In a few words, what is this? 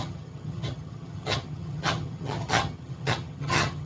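paint spreading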